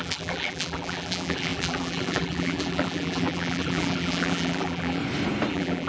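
Steam-hauled passenger train arriving, its coaches rolling past with wheels clicking over the rail joints. The clicks come mostly in the first half, and a steadier low rumble builds in the second half.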